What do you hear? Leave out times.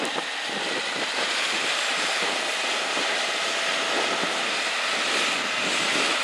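John Deere 9R-series four-wheel-drive tractor working under load, pulling a Great Plains Turbo-Chisel chisel plow through the soil, its engine running steadily with a high whine.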